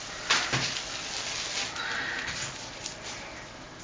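Plastic bubble wrap crinkling as it is peeled up off wet acrylic paint on a canvas, with a sharp crackle about half a second in and quieter rustling after.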